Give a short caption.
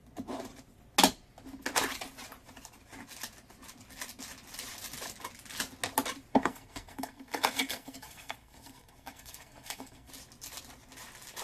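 Baseball card pack wrappers crinkling and tearing as packs are pulled from a 2018 Bowman Chrome hobby box, stacked and opened, with irregular rustles and a few sharp taps.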